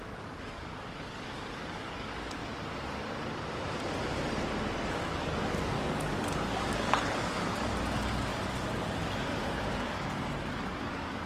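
A car driving past on the road, its tyre and engine noise swelling through the middle over steady traffic noise, with one sharp click about seven seconds in.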